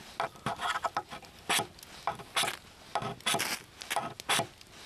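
Knife scraped again and again down a ferrocerium fire-steel rod: about a dozen quick, uneven, hissing strokes. The early strokes wear off the rod's black coating.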